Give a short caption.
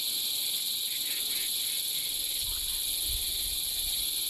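Insects chirring steadily: a loud, continuous high-pitched drone in several layered bands, with a few faint clicks and knocks.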